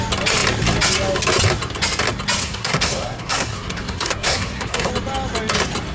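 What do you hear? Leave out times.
Antique hit-and-miss stationary engines with heavy flywheels running, a quick, continuous string of sharp firing pops and knocks, with voices in the background.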